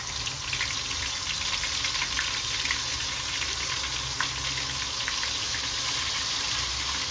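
Hot oil and ghee with whole spices sizzling steadily in an aluminium pot, with scattered small pops and crackles as ginger-garlic paste is spooned in.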